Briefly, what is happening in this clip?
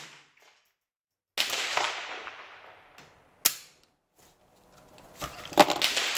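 Shots from an AR-15 fitted with an NEA .22 LR conversion unit, firing CCI standard-velocity .22 LR.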